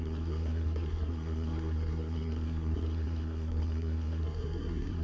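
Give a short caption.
Cessna 172M's four-cylinder Lycoming engine and propeller droning steadily in flight, heard inside the cabin.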